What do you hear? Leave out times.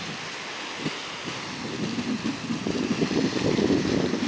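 Small waves breaking and washing up a sandy beach, a steady rush of surf.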